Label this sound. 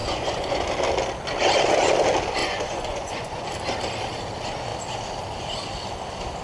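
RC car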